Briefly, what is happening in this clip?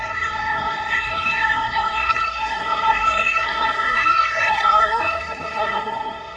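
French two-tone emergency-vehicle sirens, alternating between two notes, passing through city traffic.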